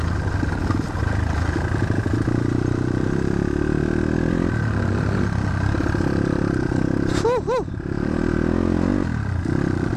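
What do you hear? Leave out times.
Dirt bike engine running steadily while being ridden.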